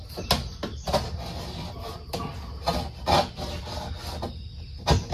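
A dull razor blade scraper scraping soaked, old window tint film and its adhesive on car window glass in short, irregular strokes. The film is stuck hard and comes off only a little at a time.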